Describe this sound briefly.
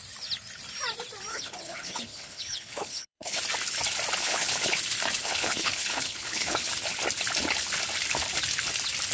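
Chickens: chicks peeping over and over in high chirps, with a hen clucking lower down. Between the runs of peeping comes a steady hiss crackling with many small clicks.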